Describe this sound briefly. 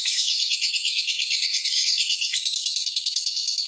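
Lovebird singing 'ngekek'.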